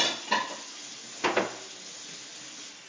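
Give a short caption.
Steady hiss like running water.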